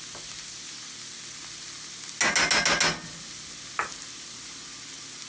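Sliced pheasant back mushrooms and ramps sizzling softly in a cast iron skillet on a switched-off burner. A bit over two seconds in, a metal spatula clacks sharply against the skillet about five times in quick succession, the loudest sound here; there is a single tap a second later and a couple more knocks near the end.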